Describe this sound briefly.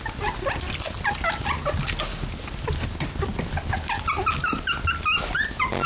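Three-week-old Tibetan terrier puppies squeaking and whimpering as they jostle to nurse from their mother.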